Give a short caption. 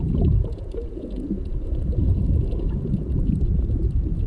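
Muffled underwater noise picked up through a camera's waterproof housing: an uneven low rumble and swish of moving water.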